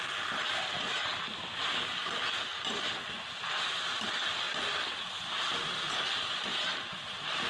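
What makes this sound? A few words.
stir-frying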